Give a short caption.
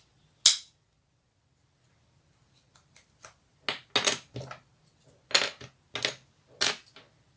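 Sharp clicks and light wooden clatter of wooden clothespins being taken apart by hand, the metal springs pulled free and the wooden halves set down on a hard table.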